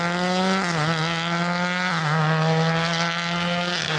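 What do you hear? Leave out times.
Rally car engines at full throttle, with the engine note climbing through the gears and dropping back at each upshift. A first car accelerates away.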